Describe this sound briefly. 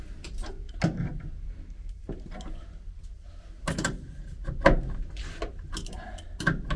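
Irregular metallic clicks and knocks of a wrench tightening a leaking water-pipe fitting on a railway passenger car's toilet plumbing; the joint is still seeping, likely from a worn gasket.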